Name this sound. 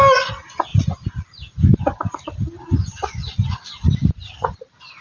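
rooster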